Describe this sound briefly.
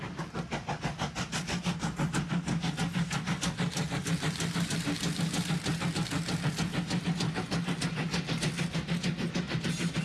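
The steam locomotive Foremark Hall, a GWR Hall-class two-cylinder 4-6-0, running past with a rapid, even beat of exhaust over a steady low rumble.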